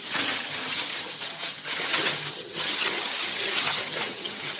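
Thin plastic grocery bags rustling and crinkling as they are handled and shifted about, swelling and dipping irregularly.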